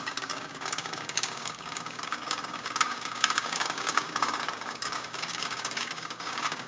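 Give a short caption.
Several HEXBUG Nano Nitro vibration-powered micro robots running over a plastic habitat: a steady mechanical buzz from their vibration motors with a dense, irregular clatter of small clicks as they skitter and knock against the plastic walls.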